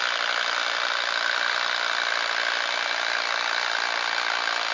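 Bosch Freak 18V impact driver hammering steadily as it drives a 1-inch wood auger bit into a wooden post.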